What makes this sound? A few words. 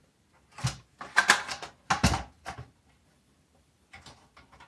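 cordless drill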